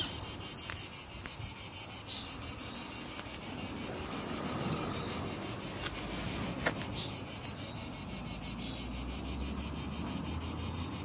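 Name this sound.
insects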